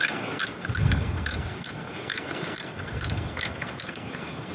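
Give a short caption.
Socket ratchet wrench clicking in runs of quick clicks, with soft knocks of handling between, as bolts on a scooter's coolant reservoir are worked loose.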